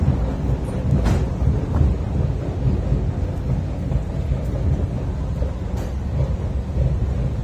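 Steady low outdoor rumble, with a few faint ticks about a second in, around six seconds and near the end.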